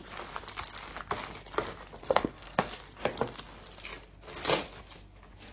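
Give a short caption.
Plastic wrapping and card packaging of a trading-card mega pack crinkling and tearing as it is pulled open by hand: irregular sharp crackles with two louder snaps.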